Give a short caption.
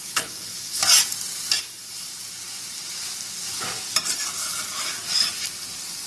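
Mash (urad) dal being stirred into sizzling fried masala in a stainless steel pan: a steady frying sizzle.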